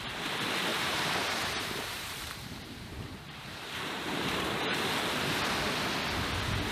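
Surf breaking on a beach in a very strong wind that buffets the microphone. The rush swells twice, about half a second in and again from the middle on.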